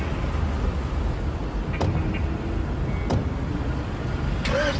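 Mercedes-Benz police van's engine running low and steady as it pulls up, with two sharp clicks about one and a half and three seconds in and a few short knocks near the end.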